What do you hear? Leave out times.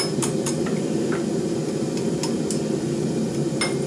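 Hand hammer striking red-hot 1084 carbon steel bent over a round bar on an anvil, forming a curved knife blade.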